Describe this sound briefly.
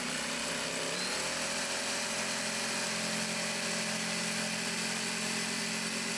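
Corded electric jigsaw cutting through a wooden greenhouse wall.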